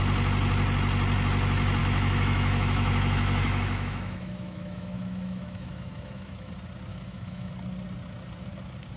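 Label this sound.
diesel engine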